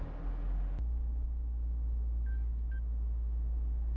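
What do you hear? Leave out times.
Roadster driving with its top open.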